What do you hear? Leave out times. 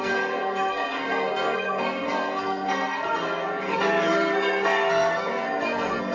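Several church bells ringing together in a full peal, their strokes overlapping without a break.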